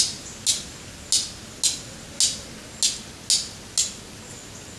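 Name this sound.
flint and steel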